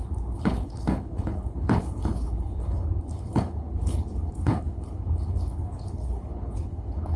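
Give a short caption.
Wet eating sounds of rice and dal eaten by hand: chewing with several sharp lip smacks, and the squelch of rice being mashed into dal with the fingers.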